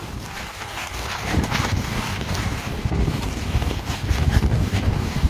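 Wind buffeting the camera microphone, an irregular gusty rumble.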